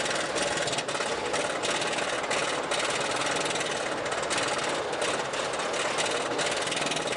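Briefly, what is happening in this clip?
Roller coaster chain lift carrying the train up the lift hill: a steady mechanical clatter of the chain with rapid, even clicking from the anti-rollback ratchet.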